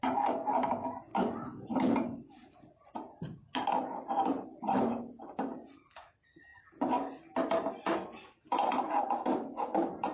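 Steel spanner clanking against the bolts and metal body of a rice huller as its new blade is tightened: a run of irregular metallic clanks, each with a brief ring, about one every half second to a second, with a short pause around five and a half seconds in.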